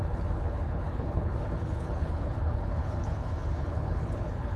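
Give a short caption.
Steady low rumble of a car's engine and road noise heard inside the cabin, with a faint steady hum above it.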